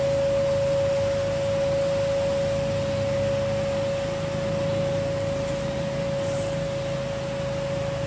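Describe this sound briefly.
Tuned metal tube chime ringing on after a strike: one clear, pure tone that slowly fades. A low steady hum sits underneath.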